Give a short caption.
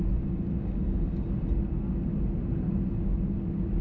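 Airbus A320-200 cabin noise while taxiing: the jet engines running at idle thrust, heard from inside the cabin as a steady hum over a low rumble.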